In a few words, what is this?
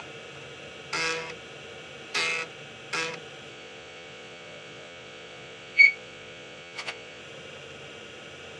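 computer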